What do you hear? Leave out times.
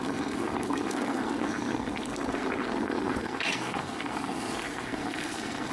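Thick curry simmering and bubbling in a large aluminium cooking pot, with a few short scrapes and knocks of a ladle stirring it.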